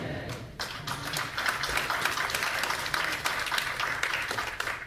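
Congregation applauding, the clapping starting about a second in and stopping near the end.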